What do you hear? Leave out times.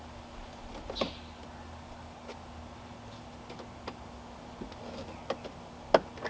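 Scattered light clicks and ticks of a small flathead screwdriver prying the plastic caps off a Ram 1500's driver's side A-pillar trim to reach the 10 mm screws.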